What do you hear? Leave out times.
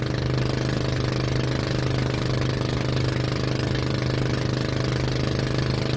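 Motorboat engine running steadily at speed while towing, a constant drone with a strong low hum, over a hiss of wind and rushing water.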